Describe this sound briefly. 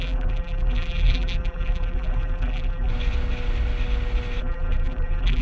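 Peugeot 103 moped's small two-stroke single-cylinder engine running at a steady cruising pace, with wind noise on the microphone.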